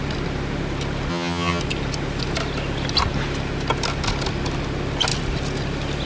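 Scattered light clicks and clacks of arrows being pulled from a foam archery target and gathered together in the hand, over a steady low outdoor rumble with a constant hum.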